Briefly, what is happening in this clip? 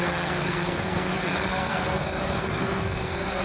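FreeX quadcopter's electric motors and propellers droning steadily, heard from the camera mounted on the drone.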